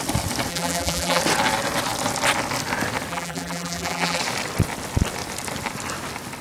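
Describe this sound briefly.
Rain pattering and crackling on wet pavement.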